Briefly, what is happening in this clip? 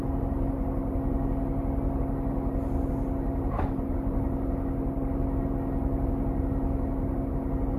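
Regional bus standing at idle, heard from inside near the driver's seat: a steady engine hum with a constant low tone.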